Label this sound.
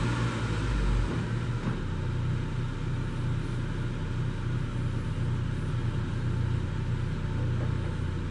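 car engine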